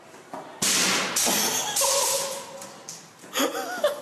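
A soccer ball kicked hard in a hallway: a sudden loud bang about a second in, followed by a short yell and voices.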